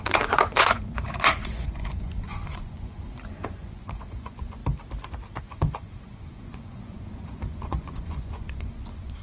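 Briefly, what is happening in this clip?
A rubber stamp being inked on an ink pad and pressed onto cardstock.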